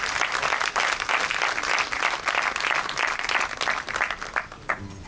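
Audience applauding, the clapping thinning out about four and a half seconds in. Near the end a string orchestra starts to play, cellos and basses sounding low notes.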